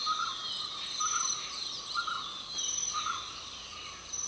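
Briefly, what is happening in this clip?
Crickets and birds in an Indian forest at early morning.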